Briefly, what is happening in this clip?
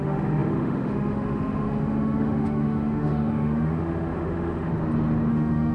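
Toyota Prius ZVW30's 2ZR-FXE four-cylinder engine running at low speed, heard from inside the car's cabin, with its pitch shifting up and down.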